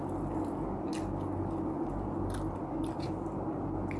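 A person chewing food with her mouth, with small sharp mouth clicks and smacks here and there, over a steady low hum.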